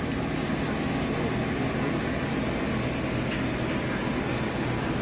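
Steady low drone of parked airliners and ground-support machinery on an airport apron, an even hum without change.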